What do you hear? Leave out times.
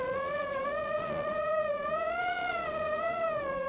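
Brushless motors and propellers of an FPV miniquad heard through its onboard camera: a high whine that sinks.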